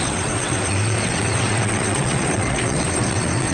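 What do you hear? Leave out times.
Outdoor background noise.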